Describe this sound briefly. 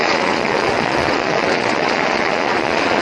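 Shallow, fast river rushing steadily over a gravel bed.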